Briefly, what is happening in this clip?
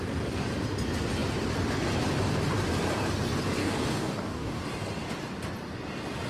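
CSX double-stack intermodal freight train at a road crossing.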